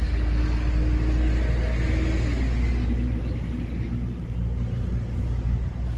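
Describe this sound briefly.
An engine running steadily with a low, even rumble.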